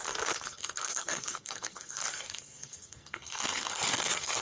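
A small bag of doll accessories being opened and rummaged through by hand: light crinkling with scattered small clicks, quieter about halfway through, then rustling more densely again near the end.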